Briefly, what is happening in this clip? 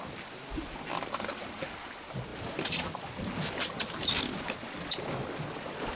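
Wind on the microphone and choppy sea water washing against the side of a small fishing boat.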